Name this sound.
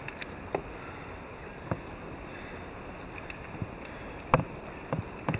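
kayak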